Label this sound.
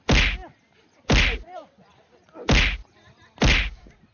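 stick blows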